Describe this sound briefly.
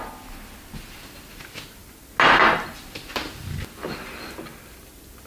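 Ceramic soup bowls and utensils knocking on a glass-topped table.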